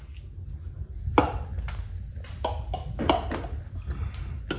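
A series of sharp taps and clinks, about seven in all, each ringing briefly, the loudest about one and a half seconds in.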